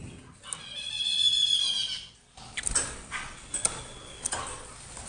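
A tepus lurik babbler gives one long, harsh, buzzing call of about a second and a half, starting about half a second in. Scattered sharp clicks follow.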